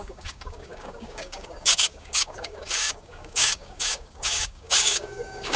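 Ratchet wrench loosening the bolts on a Jeep JK's Dana 44 front differential cover: about seven short bursts of ratchet clicking, starting about two seconds in. A faint steady hum starts near the end.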